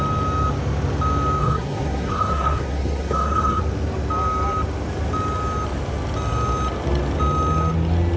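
Heavy vehicle's reversing alarm beeping steadily, about once a second, over an engine running low underneath that revs up slightly near the end.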